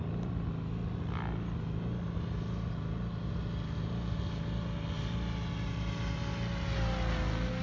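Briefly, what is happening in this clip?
XLPower radio-controlled helicopter flying F3C precision manoeuvres: the rotor and motor give a steady drone whose tone sweeps up and down as the helicopter moves about the sky.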